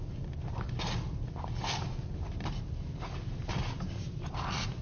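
Elk hide and its hide stringing rustling and scraping as the stringing is worked through the holes of a hand drum's hide: a run of short scrapes about two a second, the loudest about one and two seconds in.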